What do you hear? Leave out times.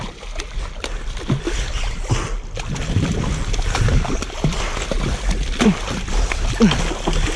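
A hooked red drum thrashing and splashing at the surface beside a kayak as it is played in and landed: irregular water splashes and slaps, mixed with rod and gear handling noise. A few short vocal sounds come in between.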